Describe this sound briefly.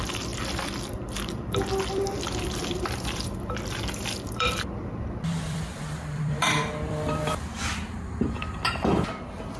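A spoon stirring a vegetable and pasta salad in a glass bowl, with several sharp clinks of the spoon and other utensils against the glass.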